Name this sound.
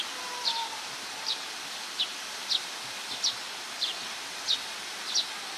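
bird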